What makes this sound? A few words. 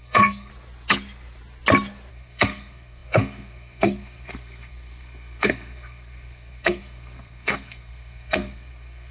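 axe chopping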